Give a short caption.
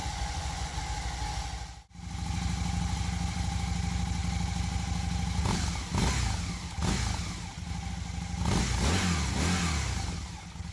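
Aprilia RST1000 Futura's 1000 cc V-twin engine idling with repeated short throttle blips. For the first two-thirds it runs through the stock exhaust. After a sudden cut it runs through aftermarket Dominator twin silencers, idling and blipped again.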